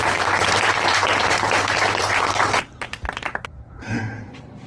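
Audience applause: dense clapping from many hands that cuts off abruptly about three seconds in. A few scattered claps follow, then a soft thump near the end.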